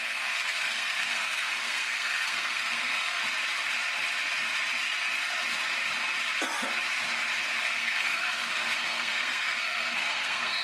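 Steady noisy din of a basketball crowd, thin and lacking low end, with a single brief knock about six and a half seconds in.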